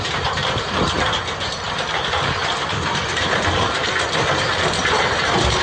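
John Deere tractor engine running as it pulls a Kivi-Pekka stone picker, with a dense, continuous clatter of stones rattling against the picker's metal as it gathers them from the field.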